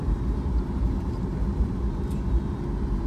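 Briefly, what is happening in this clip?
Cabin noise of a Boeing 737 MAX 8 taxiing: its CFM LEAP-1B turbofans running with a faint steady hum over a deep rumble from the wheels and airframe.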